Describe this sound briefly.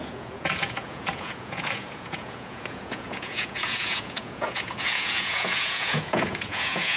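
Plastic rail being slid along the track of a direct-reading rod: a few light clicks.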